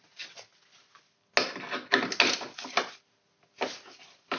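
Ratchet with a T30 Torx socket on an extension undoing a headlight mounting screw: short bursts of ratchet clicking from about one and a half seconds in, with two more clicks near the end.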